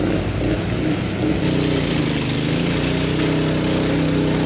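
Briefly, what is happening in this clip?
An engine running steadily.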